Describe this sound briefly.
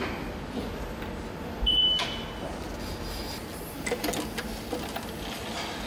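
Metallic clicks of a hand torque wrench tightening bolts on an engine block, in scattered groups.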